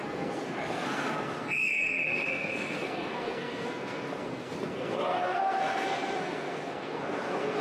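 A referee's whistle gives one short, steady, shrill blast about a second in, over the noise of an ice arena's crowd. A little before the end, spectators' voices call out.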